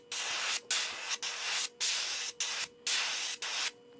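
Airbrush spraying chartreuse paint onto a wooden lure: a hiss switched on and off in short bursts, about two a second, with a brief pause near the end.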